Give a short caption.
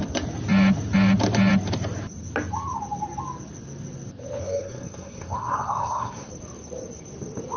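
Bird calls.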